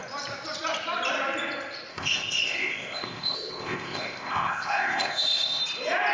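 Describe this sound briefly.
Live basketball game sound in a large sports hall: a basketball bouncing on the court floor as it is dribbled, with voices from players and the crowd echoing in the hall.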